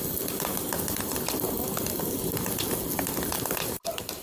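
Campfire crackling: burning wood popping and snapping in irregular sharp clicks, several a second, over a faint steady hiss.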